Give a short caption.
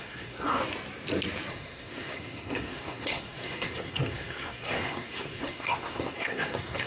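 Fingers squeezing and stirring water-soaked rice (basi pakhala) in a steel bowl: soft wet squelches and small clicks against the metal.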